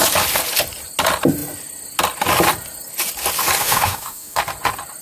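Gear being pulled out of a car and handled: a string of irregular knocks, clatters and rustles.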